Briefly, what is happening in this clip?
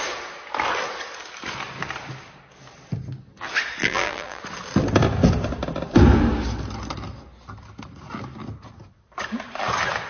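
Shuffling, rustling and handling noises as someone moves around a car and climbs into its back seat.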